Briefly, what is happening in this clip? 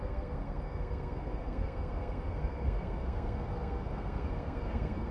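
Virgin Trains Class 390 Pendolino electric train moving slowly past the platform: a steady low rumble that grows louder.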